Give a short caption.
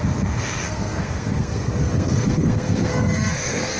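Radio-controlled model aircraft in flight.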